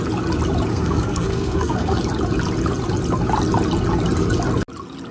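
Water trickling and lapping in a shallow turtle tub, with small splashy flecks throughout. It drops abruptly to a quieter steady trickle near the end.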